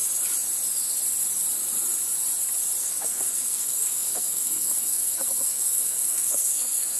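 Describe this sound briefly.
A steady, high-pitched chorus of forest insects, unbroken throughout.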